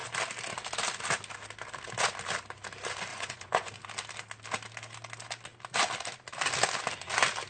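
Clear plastic sachets of diamond-painting drills being handled, crinkling and rustling in irregular bursts that get louder near the end.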